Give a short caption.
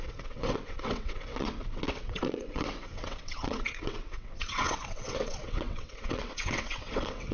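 A person biting and chewing hard clear ice: a dense, unbroken run of crisp cracks and crunches.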